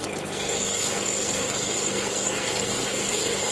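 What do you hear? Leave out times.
Diamond Pacific Genie cabochon machine running wet: a steady motor hum under the hiss of water and the opal grinding on a diamond wheel.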